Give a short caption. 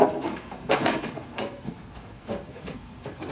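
Metal quick-release hose coupling being handled and pushed onto a quick-connect fitting on a pressure washer's outlet: a string of irregular clicks, scrapes and knocks.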